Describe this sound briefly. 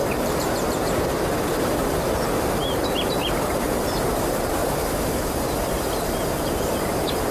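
Steady outdoor wind rush across an open field.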